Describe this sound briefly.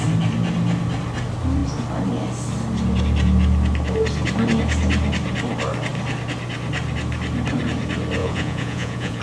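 Greyhound panting rapidly and rhythmically, with no break, over a steady low hum.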